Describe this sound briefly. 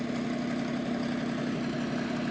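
3.5-litre Buick (Rover) V8 of a RAM AC Cobra replica idling steadily through its side exhaust pipes.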